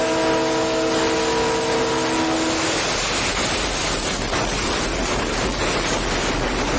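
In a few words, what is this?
train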